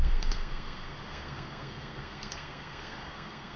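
Two computer mouse clicks about two seconds apart, each a quick double tick of press and release, over faint room hiss, after a short low thump at the very start.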